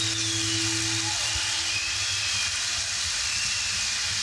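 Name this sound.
concert crowd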